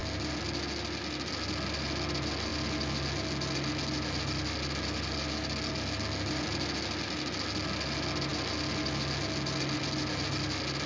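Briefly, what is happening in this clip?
Loudspeaker feedback drone from hand-built speaker-and-microphone feedback instruments: a loud, steady wall of hissing noise with several held pitches stacked over it, some of them fading in and out as the mix is adjusted.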